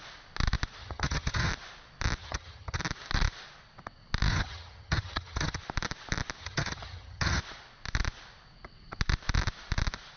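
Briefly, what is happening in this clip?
T-Sky Fireworks Jewel Strike 100-shot, 200-gram cake firing: a rapid non-stop string of shots with crackling bursts.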